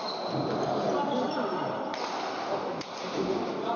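Basque pelota ball being struck and rebounding off the walls and floor of an indoor court during a rally: sharp, echoing cracks, the clearest about two and three seconds in, over a steady murmur of spectator voices.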